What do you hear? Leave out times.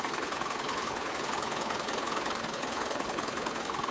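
Old stationary engine powering a belt-driven sawmill, running steadily under no cutting load, with the clatter of the mill's shafts and belts turning.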